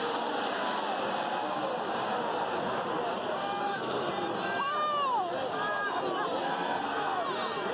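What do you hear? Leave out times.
A pack of NASCAR Cup stock cars running at full throttle past the grandstand, their V8 engines blending into one continuous drone.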